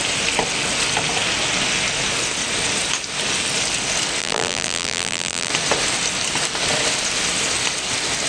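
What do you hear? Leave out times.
Pork belly and other meats sizzling steadily on a hot griddle, with a few sharp clicks of metal tongs and scissors against the griddle as the meat is cut.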